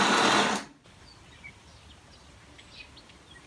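DeLonghi Magnifica S bean-to-cup espresso machine running as it dispenses coffee into a mug: a steady mechanical hum with a thin high tone that cuts off abruptly about a second in. Faint, scattered bird chirps follow.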